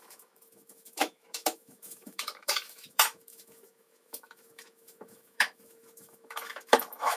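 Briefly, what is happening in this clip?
Small toiletries and containers handled and set down on a bathroom counter and in a drawer: irregular clicks, knocks and rustles.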